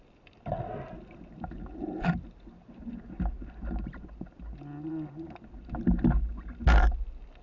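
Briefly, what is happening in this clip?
Muffled underwater sound through a camera housing: two stretches of water sloshing and gurgling, and several sharp knocks.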